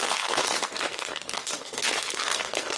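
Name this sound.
foil bag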